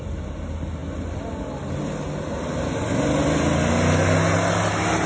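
Mid-1960s Chevrolet pickup's engine running as the truck drives slowly past at close range, its low note growing louder as it approaches and loudest near the end.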